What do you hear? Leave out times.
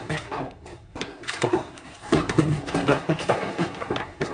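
Handling noise from unpacking an enamelled cast-iron Le Creuset braiser: cardboard box flaps and packaging rustling, with the heavy pot and lid knocking as they are lifted out.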